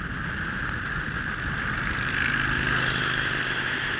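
Motorcycle riding at highway speed: a steady engine drone under loud, rushing wind and road noise.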